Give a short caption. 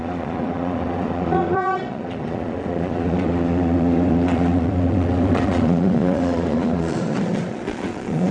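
A Hellenic Railways class 220 diesel locomotive hauling passenger coaches approaches with its engine running steadily and sounds its horn in four short blasts.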